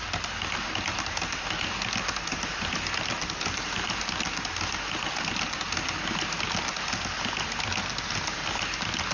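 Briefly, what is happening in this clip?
HO-scale model train running on KATO Unitrack.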